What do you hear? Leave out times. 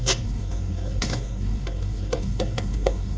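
Caged zebra finches give a few short calls amid scattered clicks and taps of the birds moving on the perch and wire.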